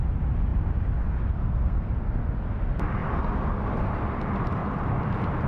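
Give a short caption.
Steady freeway traffic noise, a continuous low roar with a faint engine hum.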